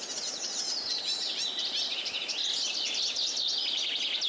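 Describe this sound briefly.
Songbirds chirping and twittering busily.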